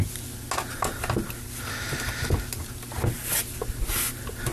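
Scattered light clicks and taps as a screwdriver is set into the screws in the feet of a small metal mini PC and the case is handled, the loudest click a little after three seconds in.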